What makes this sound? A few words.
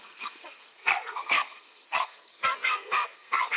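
dog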